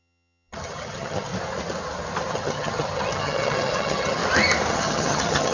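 Miniature steam locomotive on a 7¼-inch gauge line running close past, wheels clicking over the rails. It starts suddenly about half a second in and grows louder toward the middle as the engine draws level.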